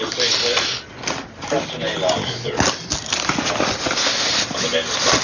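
Rustling and small clicks of gear being handled in an EMT bag's back compartment, with one sharp click about two and a half seconds in.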